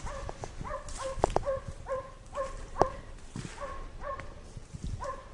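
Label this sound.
dog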